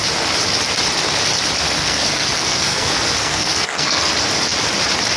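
Steady rain falling on wet paving, puddles and garden plants, a continuous even hiss; the sound drops out for an instant about two-thirds of the way through.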